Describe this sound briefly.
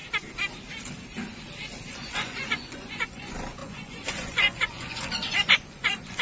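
A group of caged zebra finches calling.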